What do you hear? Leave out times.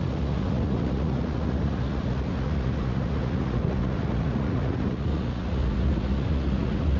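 Ocean surf breaking on a sand beach, with wind buffeting the microphone.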